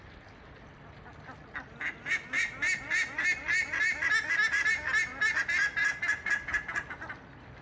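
A pair of large birds calling together in a rapid, even run of loud repeated calls, about four or five a second. The calls build up over a couple of seconds and then stop abruptly.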